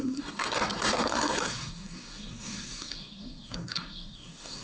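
Plastic toy wheel loader being handled, its bucket arm and parts clattering in a quick run of clicks and rattles over the first two seconds, then only a few faint clicks.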